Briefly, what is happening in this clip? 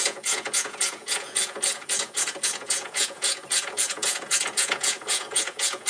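Hand ratchet wrench clicking steadily and rapidly as it backs out an 8mm bracket bolt.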